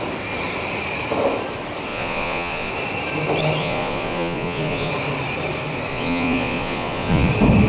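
Several radio-controlled mini touring cars racing on a carpet track, their electric motors whining steadily, with pitch wavering and briefly rising as they accelerate. A low thump comes about seven and a half seconds in.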